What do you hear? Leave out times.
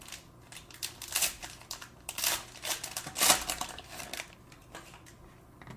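Cellophane wrappers of basketball-card cello packs being torn open and crinkled, with the cards inside being handled. Irregular crackles and rustles come and go, with short quieter gaps between them.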